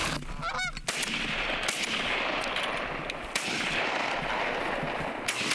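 A large flock of Canada geese honking all at once, a dense din of overlapping calls that starts suddenly and holds steady, with a few sharp knocks mixed in.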